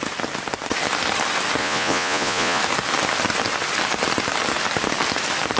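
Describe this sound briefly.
Steady heavy rain.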